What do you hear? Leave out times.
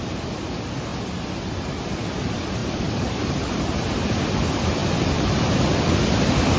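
Fast floodwater rushing in a torrent and breaking into spray against posts and walls, a dense, even rush of water noise with no lulls.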